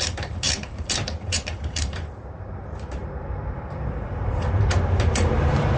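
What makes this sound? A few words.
ratchet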